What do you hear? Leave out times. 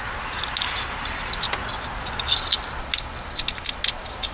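Irregular small plastic clicks and handling noise as wiring-harness connectors are pushed and plugged back into place.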